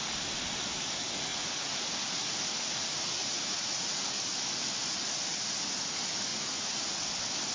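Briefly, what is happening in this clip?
Waterfall pouring down rock ledges: a steady, unchanging rushing hiss.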